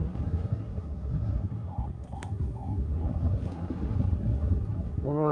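Airflow buffeting the phone's microphone during paraglider flight, a steady low rumble. Through the middle comes a run of about six short beeps from a flight variometer, stepping up in pitch and then easing slightly down, signalling lift.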